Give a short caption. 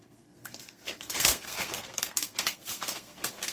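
Plastic bag of shredded cheese being handled and opened: irregular clicks and crinkles.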